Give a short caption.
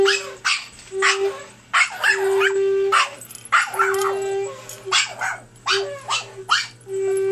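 Shofar sounding a series of steady blasts, some short and some held longer, while small dogs bark and howl along in answer to it.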